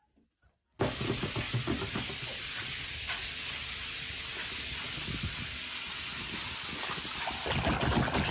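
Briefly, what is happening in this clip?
Loud, continuous splashing of water as a small poodle thrashes in a paddling pool.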